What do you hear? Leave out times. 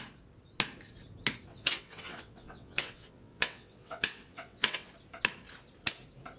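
Hand hammer striking hot steel, cut from a tractor's disc plough, on a round steel post anvil.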